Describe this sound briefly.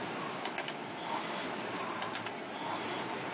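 Concept2 air rower worked at a hard pace.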